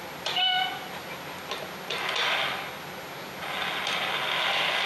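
Mechanical cat-in-a-box coin bank set off by a paw on its front button: a click and a short meow about half a second in, a few clicks of the mechanism, then a motor whirring for over a second as the lid lifts, and another click and meow at the very end.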